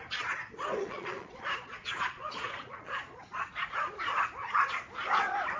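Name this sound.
dog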